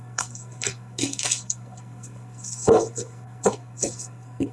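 Trading cards being handled and tapped down on a tabletop: a string of short taps and slaps, the loudest about three seconds in, over a steady low electrical hum.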